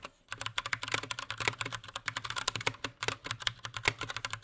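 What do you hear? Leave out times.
Fast typing on several 60% mechanical keyboards in turn: a dense, steady clatter of keystrokes.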